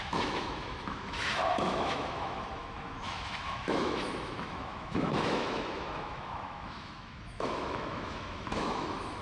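Tennis rally on a clay court: rackets striking the ball and the ball bouncing, heard as a string of sharp knocks about one to two seconds apart.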